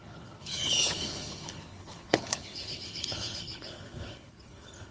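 Songbirds singing in the background: a warbling phrase about a second in and a quick run of short high chirps around three seconds. A sharp click about two and a half seconds in, with a couple of fainter ones after it.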